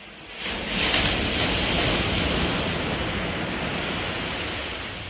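Ocean wave breaking and its whitewash rushing up a sandy beach: the surf swells about a second in, stays loud for a few seconds, then fades.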